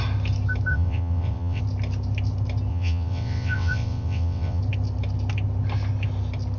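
Idling V10 of a BMW M5 E60, a steady low hum inside the cabin, with light clicks and rustling from a head-strap phone mount being fitted. Two short double beeps sound, about half a second in and again about three and a half seconds in.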